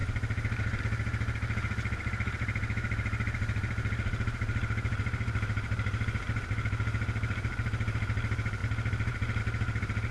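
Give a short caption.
ATV engine running steadily throughout, with a few sharp knocks.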